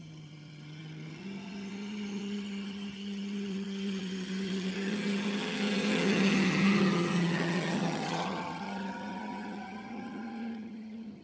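Toyota FJ Cruiser's 4.0-litre V6 engine and tyres as the SUV approaches and passes close by, getting louder to a peak about six and a half seconds in, then fading as it pulls away.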